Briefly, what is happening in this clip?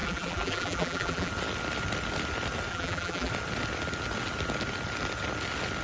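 Gheenoe's outboard motor running at a steady cruising speed, with a constant rush of wind and water and a thin steady whine.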